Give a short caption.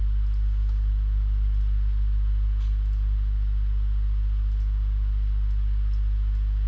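A steady low electrical hum with a faint hiss under it, and a few faint clicks of a computer mouse.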